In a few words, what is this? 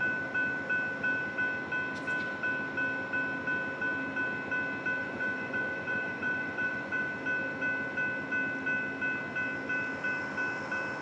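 crossing bell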